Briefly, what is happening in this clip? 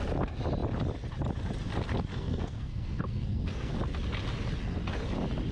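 Wind buffeting a GoPro Hero 8's microphone as a Specialized Enduro mountain bike descends a dirt trail at speed, a steady low rumble of tyres on dirt with scattered clicks and knocks from the bike rattling over bumps.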